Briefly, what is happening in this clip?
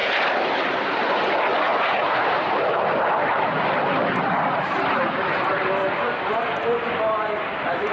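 Red Arrows BAE Hawk T1 jets' turbofan engines heard in a low-level display pass: after a quieter stretch.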